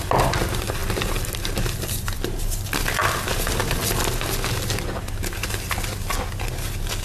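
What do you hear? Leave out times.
Reformed gym chalk being crushed and crumbled by hand into loose powder: soft powdery crunching, broken by irregular sharp snaps as chunks break apart.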